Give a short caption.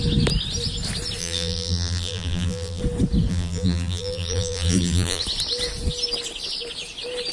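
Small birds chirping in repeated short bursts throughout.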